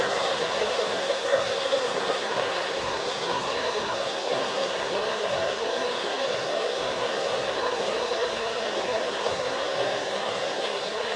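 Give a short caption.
12V PTC car heater's fan blowing steadily with both of its heating elements switched on, a rush of air with a faint whine under it, drawing about 14 amps straight from solar panels.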